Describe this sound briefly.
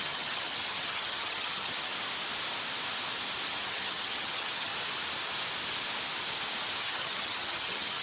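Rows of bobbin braiding machines running together in a factory hall: a loud, steady hiss-like noise with no rhythm that can be picked out.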